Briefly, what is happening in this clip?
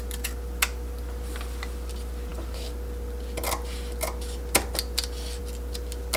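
Cotton kitchen napkins rustling as they are unfolded and handled on a counter, with scattered soft taps, over a steady low hum.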